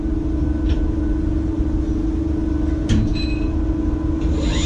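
Okuma ARMROID robot arm moving inside the LB3000 EX II lathe: a steady machine hum over a low rumble, with a few sharp clicks. Near the end a motor whine rises and falls in pitch as the arm's drives speed up and slow down.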